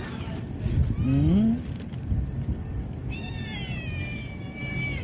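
Young cats meowing for food in high-pitched calls: a few short meows at the start, then one long meow that falls slightly in pitch near the end. A short, lower rising sound about a second in is the loudest moment.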